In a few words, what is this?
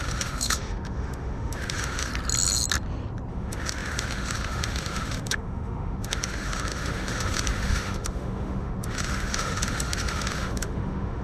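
fishing reel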